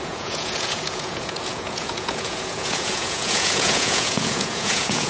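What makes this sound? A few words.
background noise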